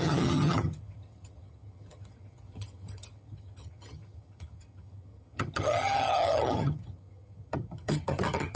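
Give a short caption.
Electric drill driving decking screws into the timber frame.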